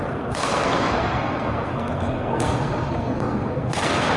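Badminton rackets hitting a shuttlecock in a rally of clears: several sharp string hits, the loudest about half a second in and near the end, each followed by a short echo from the hall.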